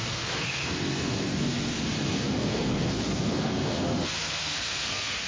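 Heavy rain pouring in a steady hiss, with the low rumble of a car driving through water on the wet road in the middle; the rumble stops abruptly about four seconds in and the hiss of the downpour turns brighter.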